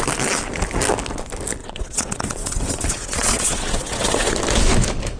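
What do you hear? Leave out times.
Plastic courier mailer bag being crinkled and torn open by hand: irregular crinkling with several louder rips of the plastic.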